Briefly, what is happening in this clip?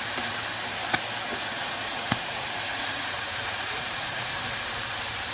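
Tortilla wedges deep-frying in hot oil in a small saucepan: a steady sizzling hiss with scattered small pops.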